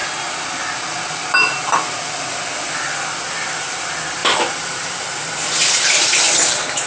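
Kohlrabi kootu simmering in a clay pot on a gas burner: a steady faint sizzle. A few sharp clinks come about one and a half and four and a half seconds in, and a louder hiss about five and a half seconds in.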